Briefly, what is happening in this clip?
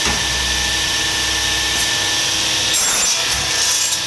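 An industrial machine running steadily with a constant hum and hiss, with a louder scraping, sawing-like noise several times as material is worked through it.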